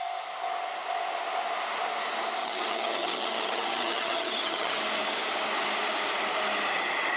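Japanese level-crossing warning bell ringing in quick repeated strokes as an electric train approaches; the train's running noise swells steadily and swamps the bell as the train reaches the crossing near the end.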